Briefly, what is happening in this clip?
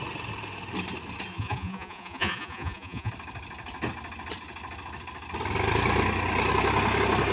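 Sonalika DI 42 RX tractor's diesel engine revving hard in three long pushes, idling between them, as the tractor strains to drag its loaded trolley out of a rut it is stuck in. A few sharp clicks sound during the idle stretches.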